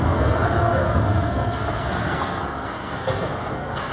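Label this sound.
rink boards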